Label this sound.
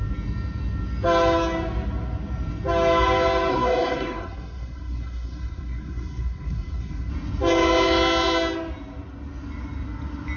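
train horn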